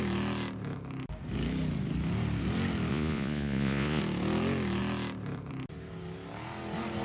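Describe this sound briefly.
Off-road 4x4 race vehicles' engines revving hard as they launch and power through mud, the engine pitch rising and falling over and over with the wheelspin. Several vehicles in turn.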